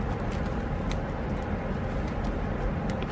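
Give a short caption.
Guinea pig nibbling at a woven timothy-hay mat, heard as scattered faint dry clicks and crackles at irregular intervals over a steady room hum.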